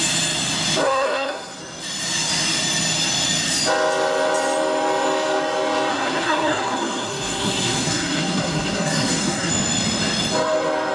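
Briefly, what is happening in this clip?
A freight train's diesel locomotive sounds its multi-chime air horn in a series of long blasts with one short one, the long-long-short-long pattern used at a road crossing.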